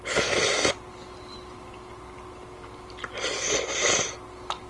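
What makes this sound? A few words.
eating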